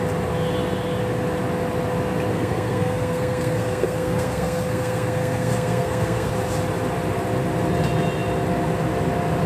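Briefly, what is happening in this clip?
A steady, loud machine hum with one constant tone, unchanging throughout, and a few faint crunches of raw papaya being chewed.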